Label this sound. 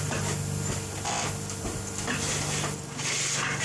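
hum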